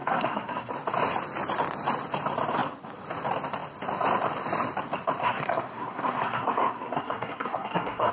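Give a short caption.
Paper sticker album handled and its pages turned by hand: steady paper rustling with a few sharper page flips.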